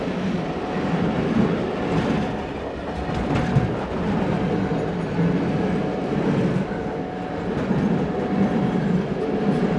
Poznan, Strozynskiego street. - fright train crossing
a long fright train passes quickly. recording right at the barrier. a group of students waiting for the train to pass. after the barrier opened there were some glitchy noises coming from the mechanism. you can hear them around 1:45 - 1:50. (sony d50)
Poznań, Poland